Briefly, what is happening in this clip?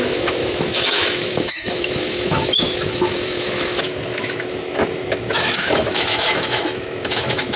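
Body-shop work noise: a steady machine hum under irregular metal clanks, knocks and scrapes as loose steel body parts are handled.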